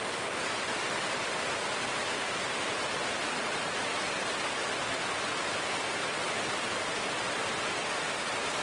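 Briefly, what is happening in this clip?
Waterfall: a steady, unbroken rush of falling water at an even level throughout.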